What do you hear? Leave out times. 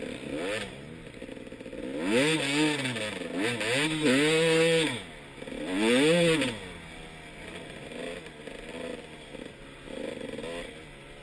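2001 Honda CR250R's 250 cc two-stroke single-cylinder engine being ridden hard, its pitch climbing and dropping again and again as the throttle is opened and shut.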